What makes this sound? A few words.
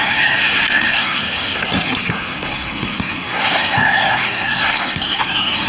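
bird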